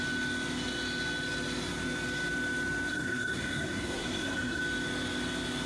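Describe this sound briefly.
Techno HD CNC router spindle running and its bit cutting plywood, with the vacuum hold-down pump and dust extraction running: a steady high whine over an even rushing noise, without change.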